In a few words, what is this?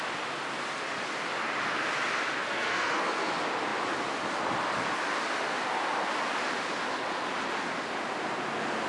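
surf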